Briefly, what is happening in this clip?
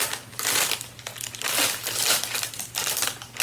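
Foil potato-chip bag (UTZ Ripples barbecue) crinkling and rustling in a hand, in a run of irregular short bursts.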